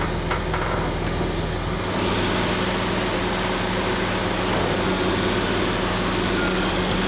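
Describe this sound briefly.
Large excavator's diesel engine running steadily at a constant speed.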